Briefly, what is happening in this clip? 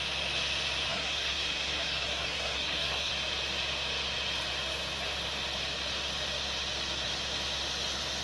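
Steady rushing noise of fire hoses spraying water onto burning rail oil tankers, over the constant low hum of an engine running, likely the fire tenders' pumps.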